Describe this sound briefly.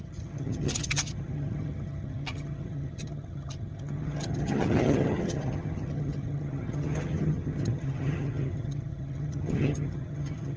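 Handling noise and scattered clicks from a fishing reel being worked by hand, over a steady low rumble and a faint steady hum.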